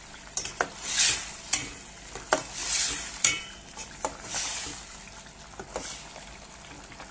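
A metal spoon stirring thick fish curry in a stainless steel pot, clinking and scraping against the pot in irregular strokes. The stirring dies down about six seconds in.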